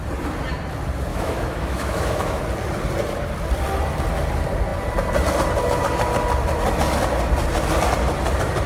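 A train rumbling steadily, heard from inside a railway tunnel, slowly growing louder, with thin high tones joining about five seconds in.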